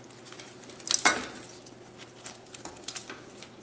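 Light metallic clicks and clinks from a vintage Suntour rear derailleur and its chain being handled and worked loose by hand, the loudest click about a second in, then a few lighter ticks.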